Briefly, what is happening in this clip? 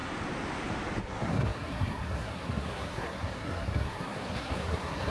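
Wind buffeting the microphone over surf breaking in a rocky sea cove.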